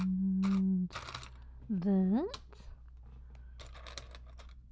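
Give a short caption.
Small plastic Lego bricks clicking and rattling as they are picked through and set down on a table. A voice makes wordless sounds over them.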